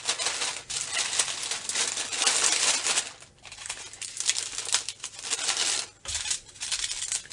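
Small plastic packets of diamond-painting drills crinkling as they are handled and stuffed into a larger plastic bag, in uneven bursts with short pauses, a little quieter in the second half.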